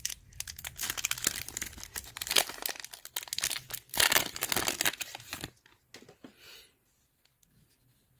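Foil trading-card pack wrapper crinkling and tearing as it is ripped open by hand. The crackling is dense for about six seconds, then stops, leaving a few faint rustles of the cards.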